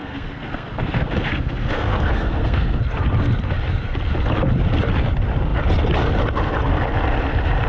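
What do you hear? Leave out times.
Wind buffeting the microphone while riding a mountain bike over a trail, with scattered knocks and rattles.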